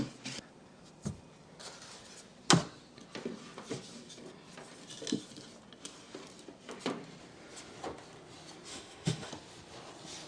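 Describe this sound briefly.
Scattered soft knocks and rubbing as a Roku Streambar Pro soundbar and its 3D-printed PLA side stands are set down and shifted into place on a TV stand shelf.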